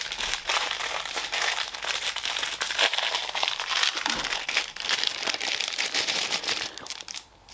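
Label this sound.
crinkling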